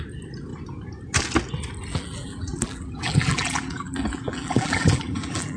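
Water dripping and splashing among freshly caught fish in a plastic tub, with a few sharp knocks, the loudest about four and a half seconds in.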